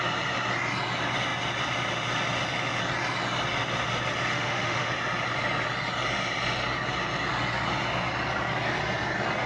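Brazing torch flame hissing steadily while a joint in an air conditioner's evaporator tubing is being brazed.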